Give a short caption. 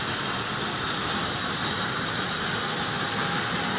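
Reinforcing-mesh panel welding machine running.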